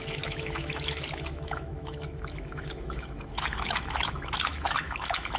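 A dog lapping water from a plastic bowl: a run of quick wet laps, about three a second, starting about one and a half seconds in, over a low steady hum.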